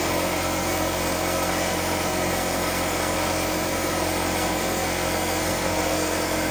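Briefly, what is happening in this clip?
Air compressor running steadily, a constant machine drone that does not change pitch or level.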